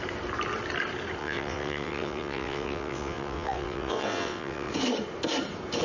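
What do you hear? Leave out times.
Carbonated energy drink pouring from two aluminium cans into a tall glass, a steady splashing fizz as the glass fills.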